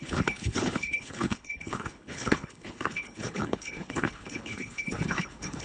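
Footsteps of a hiker walking on snowy ground at about two steps a second, each step with a faint small metallic ring.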